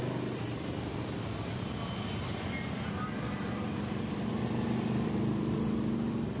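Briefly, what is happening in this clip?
Cruiser motorcycles riding past one after another at low speed, their engines running in a steady overlapping drone.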